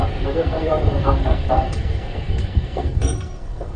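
Keisei electric train running low and slowly as it draws to a stop along a station platform, heard from the driver's cab. An announcement voice runs over it for about the first two seconds. A few short, high metallic clicks and rings come near the end.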